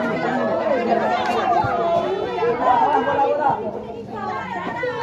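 Spectators talking and calling out over one another at a football match: overlapping chatter of several voices close to the microphone.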